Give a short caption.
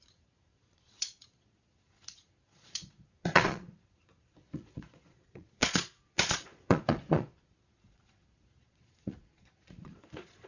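Upholstery scissors snipping through polyester batting, with sharp clicks that fit a pneumatic staple gun tacking the batting down. The snips and clicks come irregularly throughout.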